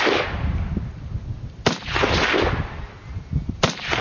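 SKS Paratrooper carbine, a semi-automatic 7.62×39mm rifle, firing two single shots about two seconds apart, each a sharp crack followed by a rolling echo that fades over most of a second.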